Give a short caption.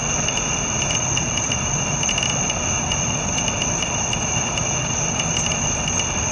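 A steady chorus of insects, crickets trilling at a constant high pitch without pause.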